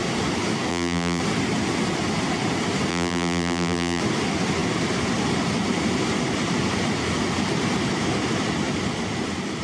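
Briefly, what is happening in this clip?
Victoria Falls on the Zambezi.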